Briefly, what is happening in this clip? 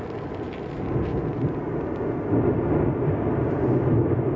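Lava fountaining from an erupting volcanic vent.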